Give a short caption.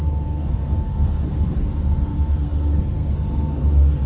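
Volvo B7R coach on the move, heard from inside the passenger cabin: a steady low diesel engine and road rumble.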